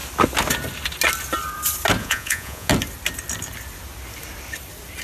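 A scattering of light clicks and knocks, with a brief faint squeak about a second in, over the first three seconds; then quiet background.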